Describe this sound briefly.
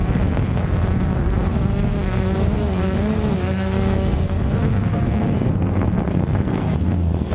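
DJI Phantom quadcopter's motors and propellers whining, heard from the camera on the drone itself, the pitch of the whine rising and falling as the motors speed up and slow down to steer. Wind rushes over the microphone along with it.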